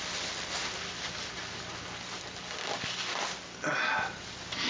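Rustling and crinkling of a disposable paper pad handled around the face, with a few short louder bursts in the second half, the loudest just before the end.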